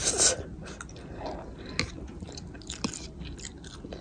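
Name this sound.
eating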